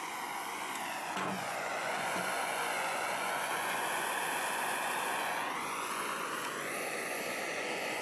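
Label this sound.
propane torch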